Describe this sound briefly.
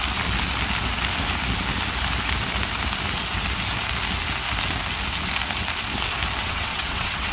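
Food sizzling in a frying pan over a campfire: a steady frying hiss with small scattered crackles.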